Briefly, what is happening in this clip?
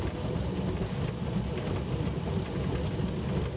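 Rail-converted Land Rover heard from inside its cab while travelling along the narrow-gauge track: the engine running steadily under a constant low rumble, with no change in pace.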